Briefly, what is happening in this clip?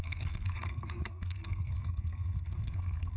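Steady low rumble of wind buffeting and vibration on a handlebar-mounted camera as a mountain bike is ridden over a dirt trail, with scattered knocks and rattles from bumps.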